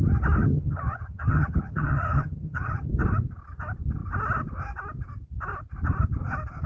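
Partridge calling: a long run of short, rapid notes, repeated over and over, with a low rumble underneath.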